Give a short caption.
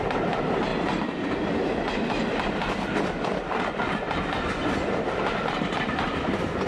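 A Class 55 Deltic diesel locomotive with its two Napier Deltic two-stroke engines running. Its engine drone grows louder as it approaches.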